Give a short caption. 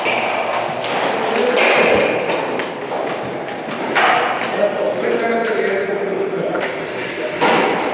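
Stocks sliding over a concrete hall floor and knocking sharply into other stocks at the target, several hard knocks over the stretch, with people talking in a large hall.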